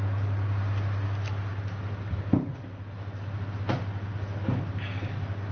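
Panasonic FV-25TGU2 10-inch six-blade ceiling exhaust fan running, a steady hum under a rush of air, dipping a little about two seconds in. Four short knocks sound over it, about a second apart, in the second half.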